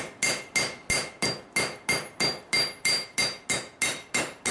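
Hand hammer striking a hot, forge-welded layered steel billet on an anvil. The blows are steady, about three a second, each with a short metallic ring from the anvil.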